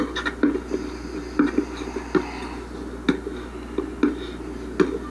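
A basketball being dribbled on an outdoor court, bouncing off the hard surface at a slow, steady pace of about one bounce a second.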